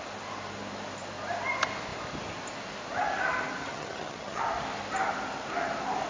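A dog whining and yipping in a run of short, high cries that start about one and a half seconds in.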